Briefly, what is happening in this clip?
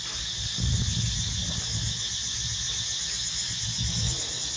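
Steady chorus of insects trilling, with a few low rumbles over it.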